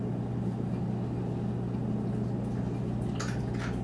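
Dry-erase marker writing on a whiteboard: three short scratchy strokes late on, over a steady low hum.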